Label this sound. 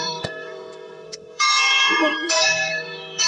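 church bell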